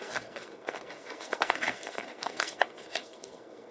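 A folded paper leaflet and cardboard packaging rustling and crinkling in the hands, in a quick, irregular run of small crackles that thins out near the end.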